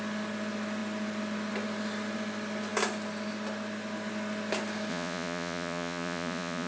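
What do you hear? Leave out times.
Steady electrical hum from the powered-up plasma cutting setup.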